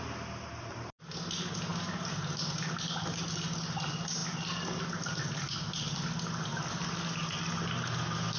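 Old Yamaha motorcycle engine idling steadily. It breaks off briefly about a second in, then runs on louder.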